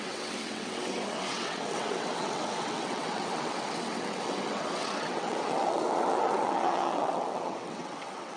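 A passing motor vehicle: a steady engine and road noise that swells gradually, peaks about six and a half seconds in, then fades.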